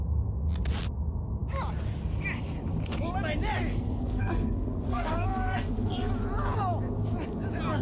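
Men's voices shouting and calling out, with no clear words, over a steady low rumble; a couple of sharp clicks come about a second in.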